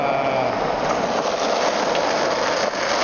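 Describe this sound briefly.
Skateboard wheels rolling over concrete, a steady rumble.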